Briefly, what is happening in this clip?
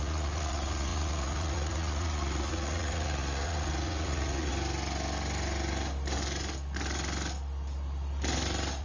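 Construction machinery running on a waterline job.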